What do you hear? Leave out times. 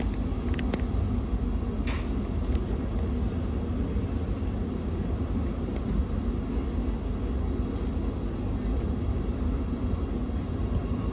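MX3000 metro train running steadily, heard from inside the car: a constant low rumble of wheels on rails, with a few faint clicks and squeaks.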